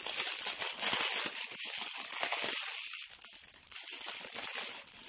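Clear plastic packaging crinkling and rustling in the hands as the parts of a baby crib mobile are unwrapped, in irregular crackles with a short lull about halfway through.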